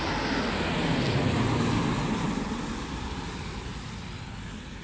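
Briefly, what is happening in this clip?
A road vehicle passing by.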